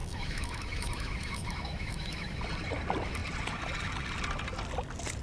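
Spinning reel being cranked steadily, its gears whirring with fine rapid ticking as line winds in.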